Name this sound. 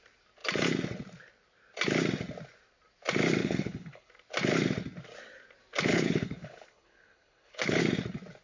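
lawn mower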